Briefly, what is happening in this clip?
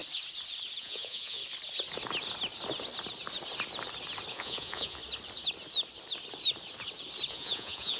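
Many newly hatched chicks peeping at once: a steady stream of short, high, falling chirps overlapping one another.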